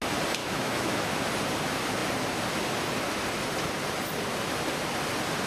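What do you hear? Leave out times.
Steady, even rushing din of a fish-processing line: conveyor belts and machinery running, with a water-like hiss.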